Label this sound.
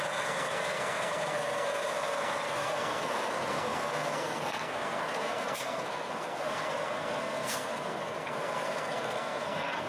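truck engine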